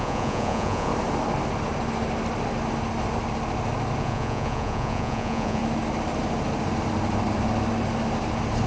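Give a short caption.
Steady road traffic noise from vehicles on the street, with a constant low hum underneath.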